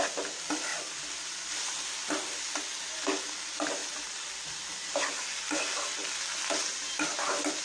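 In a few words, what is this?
spatula stirring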